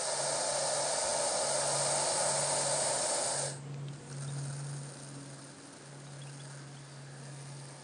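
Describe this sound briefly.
Black-phase eastern hognose snake hissing in a defensive display, forcing air in and out of its lungs to frighten predators. A short, fainter hiss comes first.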